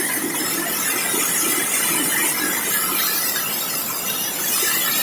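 Steady rush of a fast-flowing river tumbling over rocks: an even hiss with no let-up.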